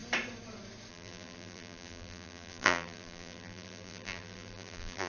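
Four sharp knocks of kitchen utensils against the counter while chapati dough is rolled out and handled, the loudest about three seconds in, over a steady low hum.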